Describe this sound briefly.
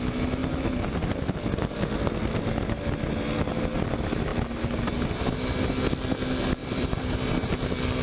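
KTM motorcycle engine running under way, its pitch rising and falling as the throttle is opened and closed, under heavy wind noise on the microphone.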